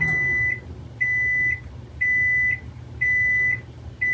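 A microwave oven's running hum cuts out just after the start, and its end-of-cycle alert sounds: five identical high beeps, each about half a second long, one a second.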